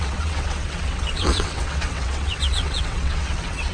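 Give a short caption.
Young chicks peeping while they peck at an ear of corn: short high cheeps, often in quick runs of two to four, scattered throughout.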